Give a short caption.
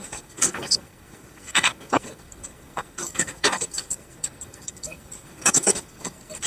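Small metal parts clinking and tapping as they are handled and set down on a wooden workbench: a scatter of separate sharp clicks at irregular intervals.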